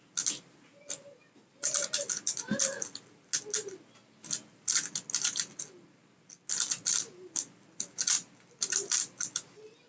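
Plastic clicking and clacking of an MF3RS stickerless 3x3 speed cube being turned by hand, in short bursts of quick turns separated by brief pauses.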